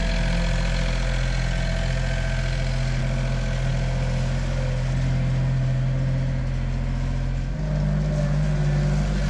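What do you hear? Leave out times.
Farm tractor's diesel engine idling steadily just after being started.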